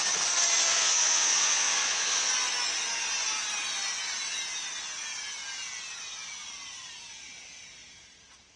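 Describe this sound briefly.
Small handheld rotary power tool spinning up to speed and working an ash walking-stick shank.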